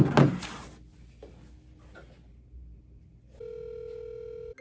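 A hard briefcase set down with a loud thump on a table. About three and a half seconds in, a phone call's ringing tone sounds as a steady beep a little over a second long, followed by a quick run of short tones at different pitches.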